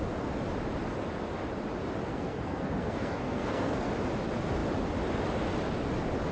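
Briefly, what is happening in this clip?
Heavy sea surf breaking in a gale.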